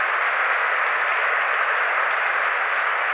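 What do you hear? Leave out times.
Audience applauding steadily.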